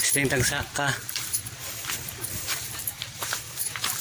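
A man speaks a few words in the first second. Then come faint scattered clicks and rustles over a low, steady hum.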